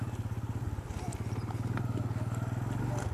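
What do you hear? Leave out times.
Motorcycle engine running at low revs with an even, rapid pulsing beat as the bike creeps down a steep gravel track, with a few faint clicks over it.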